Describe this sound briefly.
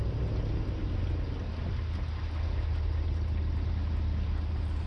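Ford F-250 pickup's engine running steadily as the truck drives slowly up out of shallow river water, its tyres churning through the water.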